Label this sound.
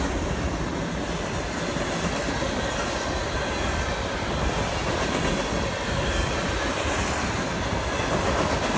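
freight train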